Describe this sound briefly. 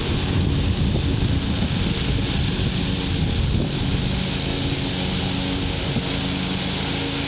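Steady outdoor noise: a constant hiss with a low mechanical hum underneath and wind buffeting the microphone.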